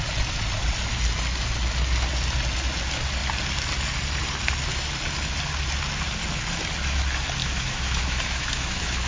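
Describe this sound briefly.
Courtyard fountain jets splashing into their pool: a steady rush of falling water.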